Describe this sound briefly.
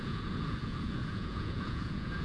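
Jet ski engine pulling away.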